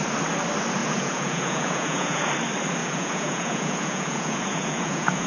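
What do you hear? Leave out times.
Pool water sloshing and lapping around an action camera held at the waterline by a swimmer, with small splashes.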